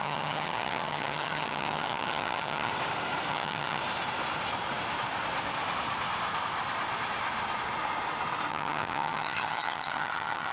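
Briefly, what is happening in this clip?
Freight train passing close by, its wagons' wheels rolling on the rails in a steady loud rush that starts abruptly.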